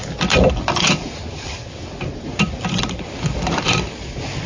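Cards of a desk flip calendar being flipped over on their metal rings: a few faint separate clicks and flaps, the loudest about a second and a second in.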